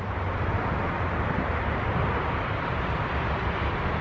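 Steady outdoor background noise with a low rumble, swelling slightly in the first half-second and then holding even.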